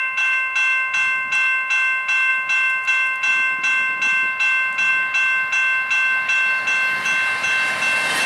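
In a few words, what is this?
crossing bell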